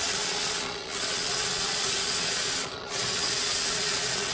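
Roland wide-format inkjet printer printing decals: the print-head carriage sweeping back and forth with a steady whirring hiss over a constant low hum. The hiss drops briefly twice, each time the carriage reverses at the end of a pass, about every two seconds.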